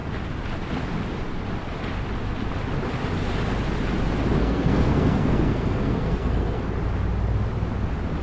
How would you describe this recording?
wave sound road noise, Captation : ZOOM H6